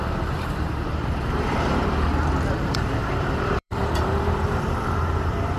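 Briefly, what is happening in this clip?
Street traffic and motorbike engines running steadily, with voices in the background.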